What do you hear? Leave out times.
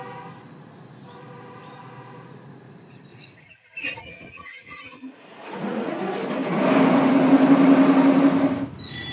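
A train.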